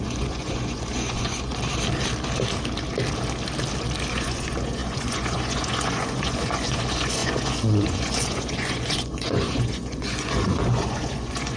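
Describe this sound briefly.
Spoon stirring macaroni, ground meat and melted cheese sauce in a pan: wet stirring with scattered small clicks and knocks of the spoon against the pan, over a steady hiss.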